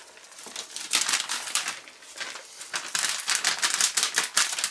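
Gloved hand stirring grated cheese through spätzle in a plastic bowl: quick crackly rustling that starts about a second in, eases briefly, then picks up again.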